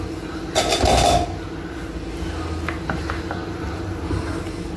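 Silicone spatula stirring flour into cake batter in an enamel pot, with one loud knock against the pot about a second in and a few faint clicks after.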